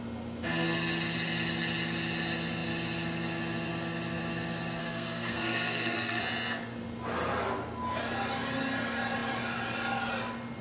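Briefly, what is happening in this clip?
Five-axis CNC milling machine's spindle running with its cutter milling a laminated katsura wood block.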